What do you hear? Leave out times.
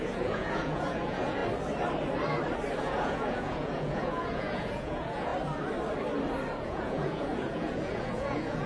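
Congregation chatting: many overlapping conversations at once, a steady hubbub of voices with no single voice standing out.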